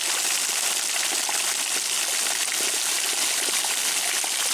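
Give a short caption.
A spring-fed drip waterfall on a travertine cliff: many thin streams and separate drops falling onto mossy rock and shallow water, a steady gentle murmur and patter.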